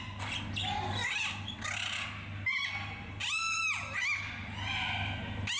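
An Amazon parrot calling: a string of short calls that arch up and down in pitch. The longest and loudest comes just past halfway, and another follows right at the end.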